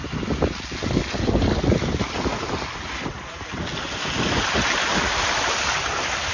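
Wind buffeting the microphone over the low rumble of an open safari jeep driving on a rough jungle track. The rumble comes in uneven jolts at first, then gives way to a steadier rush of air about four seconds in.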